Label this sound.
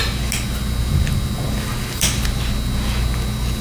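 surgical instruments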